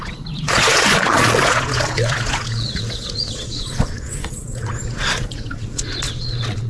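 Kayak paddle pushing through shallow water and brushing against twigs. There is a splash about half a second in, then scattered scrapes and snaps of branches.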